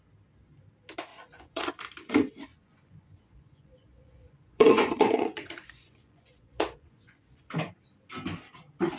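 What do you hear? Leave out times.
Kitchen dishes and utensils clattering in several short bursts.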